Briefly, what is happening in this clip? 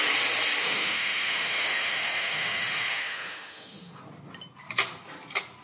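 Electric hand drill with a hole-saw bit cutting a round hole through a ceramic tile, running in four long spells of steady grinding with a high whine. Between spells there are scattered clicks and knocks.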